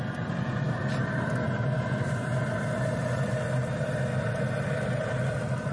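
Pit Boss pellet grill running with a steady low hum from its fan and fire.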